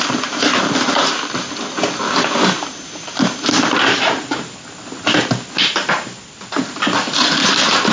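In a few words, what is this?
cat scratching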